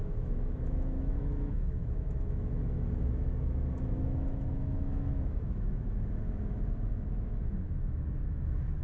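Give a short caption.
Road and engine noise inside a moving ambulance's cab: a steady low rumble.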